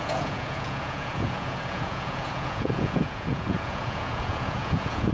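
Cummins L10 turbo diesel engine of a 1990 Volvo WG dump truck running steadily at idle, with irregular low bumps in the last couple of seconds.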